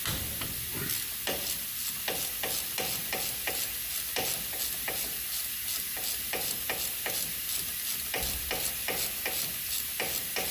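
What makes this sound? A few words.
spanner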